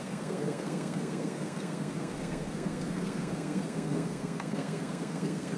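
Steady rain, an even hiss with scattered drops ticking.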